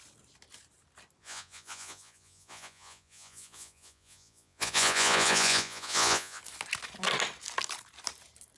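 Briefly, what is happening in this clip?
Oracle cards from the Power Deck being shuffled by hand.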